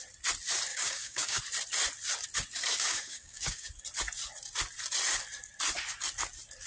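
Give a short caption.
Footsteps crunching and rustling through a thick layer of dry fallen leaves, step after step at a walking pace.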